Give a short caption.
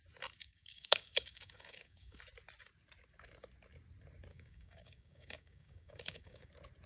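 A deer chewing a crunchy breadstick close up: irregular crisp crunches and bites, some louder than others, with wet mouth sounds.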